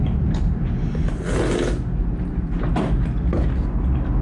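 A person sipping hot tea from a paper cup, with one noisy slurp about one and a half seconds in, followed by a few light knocks as the cup is set back down on the table.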